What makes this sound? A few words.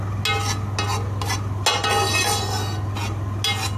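spoon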